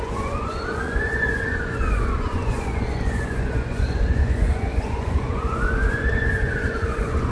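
A distant emergency vehicle's siren wailing, rising and falling slowly in pitch through two full cycles. Beneath it are a steady hum and a low rumble.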